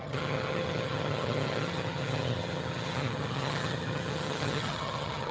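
Tatra trial truck's diesel engine working hard under load as it pulls out of a deep trench, a steady low drone that wavers briefly midway.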